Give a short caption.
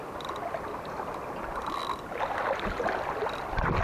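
Spinning reel being cranked to wind in a hooked carp, with a faint steady wash of water around a wading angler.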